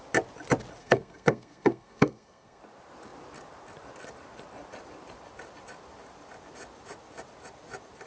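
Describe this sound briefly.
A long-handled timber slick paring wood by hand in a joist pocket cut into a cabin wall log.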